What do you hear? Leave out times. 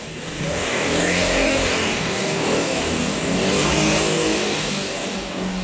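A car driving past on the adjacent street.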